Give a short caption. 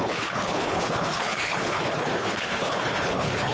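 Skateboard wheels rolling and carving around a smooth skate bowl: a steady rolling rumble, broken a few times by sharp clacks of the board.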